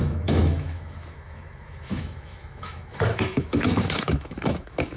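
Objects being handled and set down: a heavy thump at the start and another about half a second later, then a quick run of sharp knocks and clatter about three to five seconds in.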